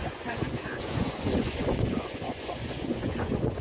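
Wind buffeting the microphone on a boat under way at sea, over a steady low rush of the boat and water; a woman's voice speaks briefly near the start and again near the end.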